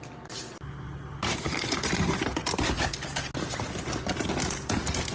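Paper blind bags rustling and crinkling as a hand rummages through them in a cardboard box, a dense run of crackles that starts about a second in.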